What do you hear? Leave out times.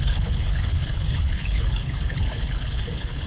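Garden pond fountain water trickling steadily.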